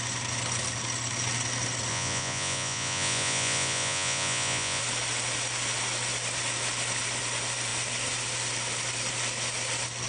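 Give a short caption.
Metal lathe running under power while a carbide tool takes a turning cut along a metal bar, a steady machine drone with the hiss of cutting.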